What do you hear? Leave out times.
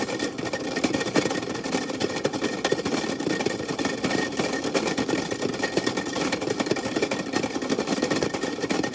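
Toy Tide washing machine running, its small motor turning the water-filled drum: a steady, dense, rapid rattling buzz with a thin high whine through it.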